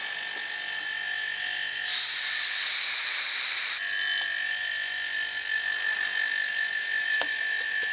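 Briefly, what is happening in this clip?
Refrigerator compressors, repurposed as an air compressor, start up and run with a steady high-pitched whine while pumping air into a small tank.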